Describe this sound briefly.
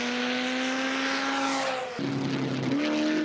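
Race car engines at full throttle as cars accelerate up and past one after another. The engine notes climb and fall through the gears, and the sound changes abruptly several times as one clip cuts to the next.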